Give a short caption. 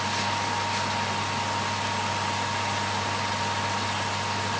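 Steady low mechanical hum with a thin, high steady whine above it, like a running motor or fan.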